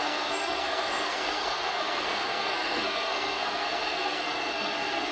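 Three-head CNC wood router running steadily, its spindles whining as the bits cut and engrave a round wooden board.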